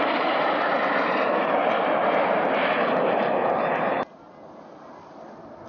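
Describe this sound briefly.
Jet noise from the Red Arrows' BAE Hawk T1 trainers and their Rolls-Royce Turbomeca Adour turbofans as they fly the display overhead.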